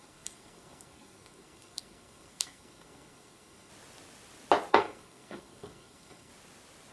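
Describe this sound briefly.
Silicone spatula working in glass bowls.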